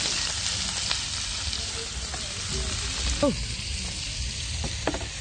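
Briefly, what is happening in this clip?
Meat slices sizzling on a flat iron griddle over a wood fire, a steady hiss, with faint voices now and then.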